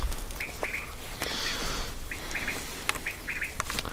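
Common quail calling: faint groups of two or three short, high chirps, repeating about once a second, with a few soft clicks from movement through the grass.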